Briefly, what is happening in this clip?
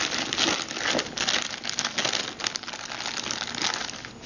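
Plastic courier mailer bag crinkling and rustling in irregular bursts as it is cut open with scissors and pulled apart by hand.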